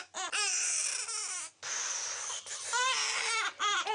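Newborn baby crying: a run of high-pitched wails broken by short gasps for breath, one of them hoarse.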